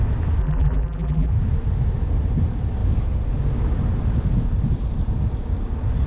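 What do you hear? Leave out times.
Steady road noise of a Jeep Trailhawk driving on asphalt, heard inside the cabin: a deep, even rumble of tyres and engine with a faint steady hum.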